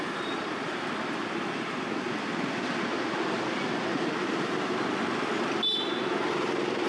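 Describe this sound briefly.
Steady outdoor background noise.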